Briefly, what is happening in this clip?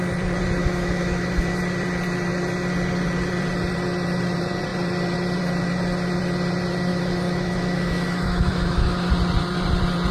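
Small portable desk fans running: a steady electric motor hum with a faint high whine.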